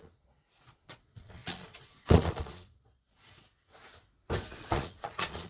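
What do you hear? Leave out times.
Knocks, bumps and scrapes of things being handled and shifted around inside a small plywood shed, coming in several irregular bursts with short pauses between.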